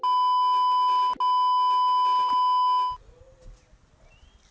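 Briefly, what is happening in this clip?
A loud, steady 1 kHz beep tone of the kind dubbed on in editing to censor speech.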